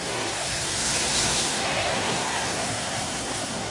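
High-pressure rinse water from a WashWorld Razor touch-free car wash spraying against the car, heard from inside the cabin. It swells with a sharper hiss about a second in as the spray passes closest, then eases slightly.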